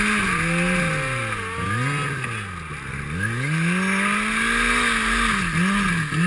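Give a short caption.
Turbocharged snowmobile engine revving up and down as the throttle is worked through deep powder.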